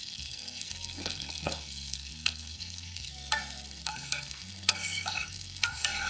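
Fried butternut squash slices tipped from a platter into an All-Clad D3 stainless steel fry pan of buttered linguine, over a faint steady hiss. Several sharp clinks of utensils and platter against the metal pan come in the second half, some ringing briefly.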